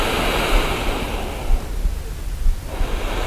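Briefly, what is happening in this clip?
A person's long, slow breath.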